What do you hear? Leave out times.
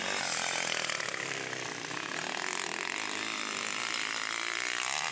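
Sport quad (ATV) engine being ridden hard on a dirt course, its pitch climbing and dropping over and over as the throttle is opened and shut through the corners.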